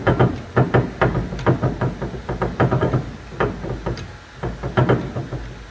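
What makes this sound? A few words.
paintbrush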